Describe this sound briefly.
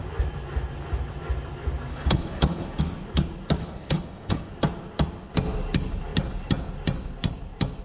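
Power hammer striking a punch held in a tool block, driving it into a red-hot steel hammer blank to punch the eye of a rounding hammer.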